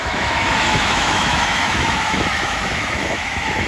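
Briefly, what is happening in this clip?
EMR Class 222 Meridian diesel multiple unit passing at speed.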